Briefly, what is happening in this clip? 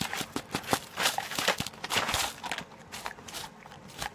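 Dog crunching crackers off a paper plate.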